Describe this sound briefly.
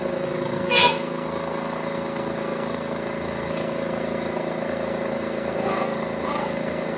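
Small airbrush compressor running with a steady hum while the airbrush sprays tattoo paint through a stencil onto skin.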